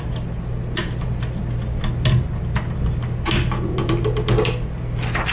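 Irregular small plastic clicks and handling knocks as a CryptoPay card reader's cable is plugged into a vending machine's control board, the loudest click about three seconds in, over a low steady hum.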